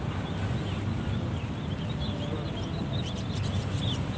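Small birds chirping in a quick run of short calls, busiest from about one to four seconds in, over a steady low rumble.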